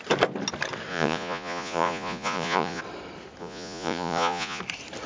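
Irregular metallic clicking and clanking of hands and tools at a truck battery, as the battery is set into its box and its terminal cables are hooked up.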